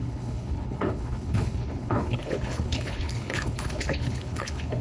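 A spatula stirring diced cucumbers and red onion in a water, sugar and vinegar dressing inside a plastic container: a run of small wet clicks and slops. It is preceded by three sharp knocks, about half a second apart, starting about a second in.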